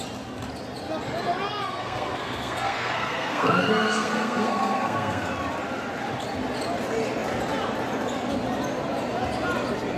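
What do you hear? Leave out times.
Basketball game in a crowded indoor gym: a ball being dribbled on the hardwood court over steady crowd chatter and shouts, with a few short squeals typical of sneakers on the floor.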